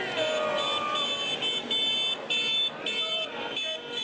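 Car horns honking over and over in short repeated blasts from a slow celebratory caravan of cars and motorcycles, with people's voices shouting over the traffic.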